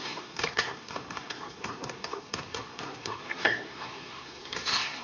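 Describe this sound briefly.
A spoon ticking and scraping against a glass mixing bowl as cake batter is stirred by hand: a quick, uneven run of light clinks that thins out later.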